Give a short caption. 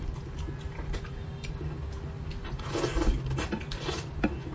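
Chopsticks clicking and scraping against a ceramic bowl and serving dish of braised fish, with eating noises in between, over a faint steady hum.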